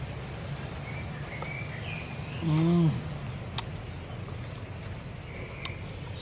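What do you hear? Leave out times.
Outdoor ambience: small birds chirping now and then over a steady low hum.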